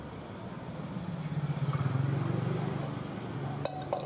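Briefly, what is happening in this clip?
Land snail shells clattering and scraping against a plastic colander, with water swishing, as the colander is shaken and stirred in rhythmic runs of quick strokes. Later a low rumble swells and fades in the background.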